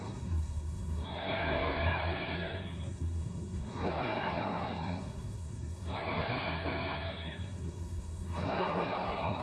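A woman breathing slowly and audibly while holding a yoga pose: about four long, even breaths, each lasting a second and a half or so, with short pauses between.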